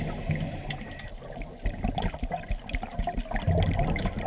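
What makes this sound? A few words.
underwater bubbles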